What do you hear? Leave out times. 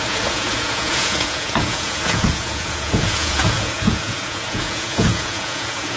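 Stir-fried chow mein sizzling steadily in a wok over a gas flame, with irregular scrapes and knocks of a wooden spatula as the noodles, chicken and vegetables are tossed.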